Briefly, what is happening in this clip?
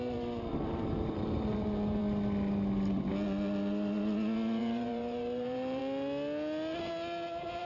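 Suzuki GSX-R600 sport bike engine at track speed, its pitch falling as the bike slows and rising again as it accelerates, several times over. There are a few short breaks in the pitch where gears change.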